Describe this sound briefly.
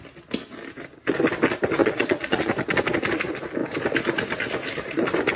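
Cut bell peppers, onions and mushrooms shaken hard in a covered bowl.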